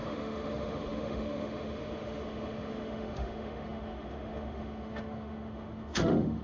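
A car engine idling steadily, with one loud thump about five and a half seconds in.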